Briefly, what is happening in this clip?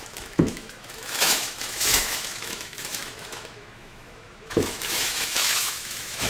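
Foil wrappers of trading-card packs crinkling in bursts as they are handled and opened.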